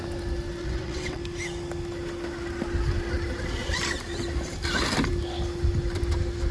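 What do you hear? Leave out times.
Steady whine of an RC crawler's Hobbywing Xerun AXE brushless motor and ESC as the Redcat Gen8 crawls slowly up a steep dirt slope, with small scrapes and clicks of tyres on dirt and stones.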